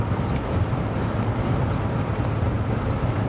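Steady car engine and road noise from a vehicle under way, a constant low drone.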